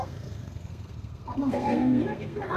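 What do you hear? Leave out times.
Motorcycle engine running under the voices of several people talking.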